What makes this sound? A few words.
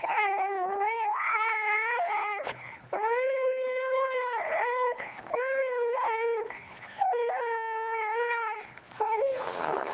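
baby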